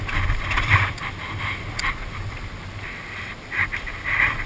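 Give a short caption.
Mountain bike riding fast down a dirt trail: tyres rolling over packed dirt and loose stones with the bike rattling, and a low rumble of wind on the microphone.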